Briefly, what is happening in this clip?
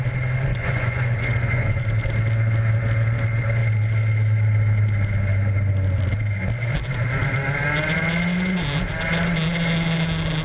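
Onboard engine of a small vehicle lapping a race track, recorded from the vehicle itself.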